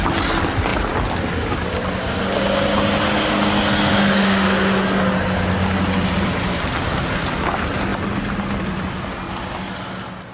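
Fiat Panda 4x4s driving slowly past one after another on a gravel track, engines running with tyre noise on the gravel. A steady engine note builds to its loudest in the middle as a car comes close, then the sound fades out near the end.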